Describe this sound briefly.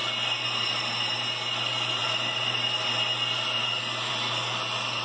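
Ammco bench brake lathe running, its twin cutting bits taking a fast resurfacing cut across both faces of a spinning brake rotor.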